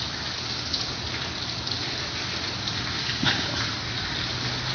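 Steady hissing background noise with a low hum underneath, and a faint knock about three and a half seconds in.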